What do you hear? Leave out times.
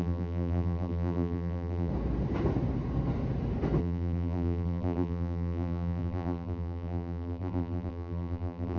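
Running noise of a JR E231-series electric train heard from inside the driver's cab: a steady rumble of wheels on rail.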